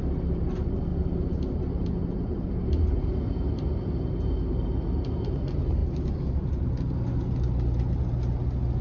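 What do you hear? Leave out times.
A bus's engine and road noise heard from inside the passenger cabin while riding: a steady low rumble with an even engine hum.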